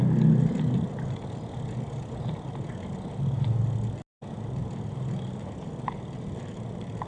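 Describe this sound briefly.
City street ambience.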